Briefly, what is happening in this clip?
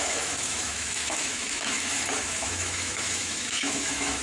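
Chicken pieces and chopped vegetables sizzling in hot oil in a nonstick wok, under a steady hiss. A wooden spatula stirring them scrapes and knocks against the pan at irregular moments.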